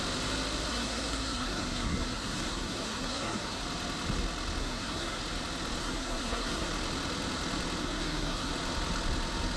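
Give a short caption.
Car engine and road noise heard from inside the cabin while driving at low town speed; the engine note rises and falls a few times as the car slows and pulls away.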